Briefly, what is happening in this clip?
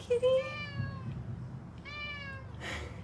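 Domestic cat meowing repeatedly: a string of high, arching meows.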